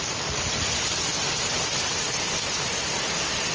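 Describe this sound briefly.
Heavy rain pouring down, a dense, steady hiss of rain on the pavement and parked cars.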